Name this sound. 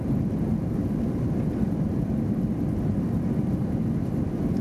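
jet engine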